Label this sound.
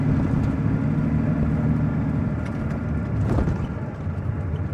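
bus engine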